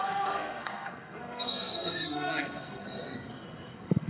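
Footballers shouting to one another on the pitch, short calls that carry and echo in an empty stadium, over a steady background hiss.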